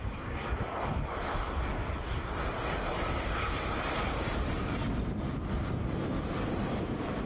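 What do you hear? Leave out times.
Boeing 787-8 Dreamliner's jet engines on final approach with landing gear down.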